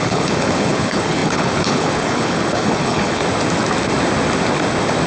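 Light handling of a photo album's plastic-sleeved pages: a few faint, scattered clicks and ticks over a steady hiss.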